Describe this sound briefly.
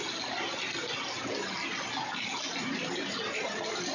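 Heavy rain falling onto a flooded street, a steady splashing hiss of drops hitting standing water.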